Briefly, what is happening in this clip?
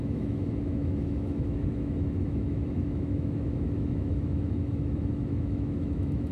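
Airbus A320-200 cabin noise in the climb after takeoff: the engines and airflow make a steady low drone, with a constant hum running through it.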